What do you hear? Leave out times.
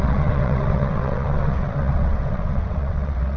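A motor vehicle passing nearby.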